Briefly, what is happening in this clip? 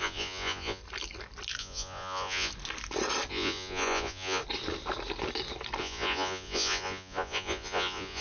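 Close-miked eating sounds: repeated crunchy bites and wet chewing of food, irregular and continuous.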